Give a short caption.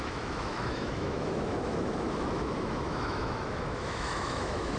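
Steady wind noise buffeting the microphone, mixed with the wash of surf breaking on the beach.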